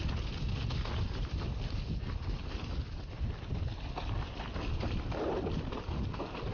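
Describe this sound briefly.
Wind buffeting an action camera's microphone as a mountain bike rides fast down a muddy trail, with the rumble of tyres over the ground and scattered knocks and rattles from the bike on the rough surface.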